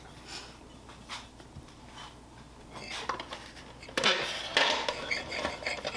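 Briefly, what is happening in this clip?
A kitchen knife scraping and clinking against a plate as pieces of cake are cut and moved.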